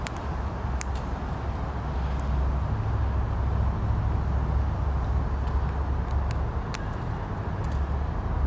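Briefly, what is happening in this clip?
A Eurasian red squirrel cracking pine nut shells with its teeth close by, heard as a scattering of sharp cracks about a dozen times. Under them runs a steady low background rumble.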